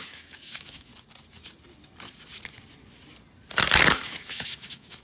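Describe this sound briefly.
A deck of oracle cards being shuffled by hand: three loud shuffling bursts.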